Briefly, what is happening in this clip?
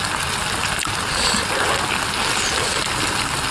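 A spicy stir-fried dish sizzling in a stainless steel wok that is still on a portable burner.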